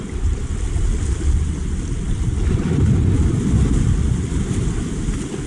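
Small sea waves washing against shoreline rocks, with wind rumbling on the microphone; the wash swells louder about two and a half seconds in.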